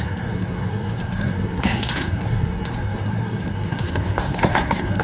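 A steel spoon clicking and scraping against a stainless steel pot while thick gram-flour batter is stirred. The clicks are scattered, loudest about two seconds in, with a cluster near the end, over a low steady hum.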